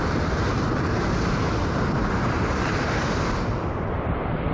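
Wind buffeting the microphone over heavy surf breaking and washing on the rocks: a steady rushing noise with a low rumble.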